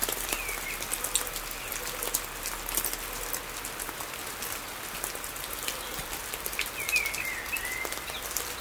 Le Fau, France - A long night of snowfall, sleet and hail
During a long night and an early morning, a shower of snow falls on a small hamlet named Le Fau, in the Cantal mountains. We have to wait very long time before continuing the hike. Recorded at the end of the night, near the cheese factory of Jacques Lesmarie.